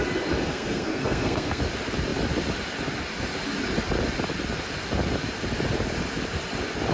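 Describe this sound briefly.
Passenger carriage running on the rails, with a steady rumble and clatter of wheels on track.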